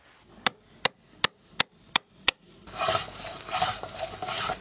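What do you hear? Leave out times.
Hand woodworking on timber.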